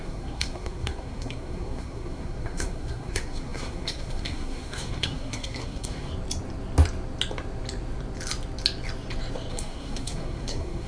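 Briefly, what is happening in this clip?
A child chewing and crunching on raw cucumber slices with her mouth close to the microphone: faint, irregular crisp crunches and mouth clicks.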